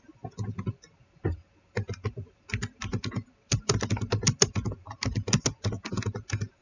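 Typing on a computer keyboard: irregular key clicks, sparse at first and coming quicker from about two and a half seconds in.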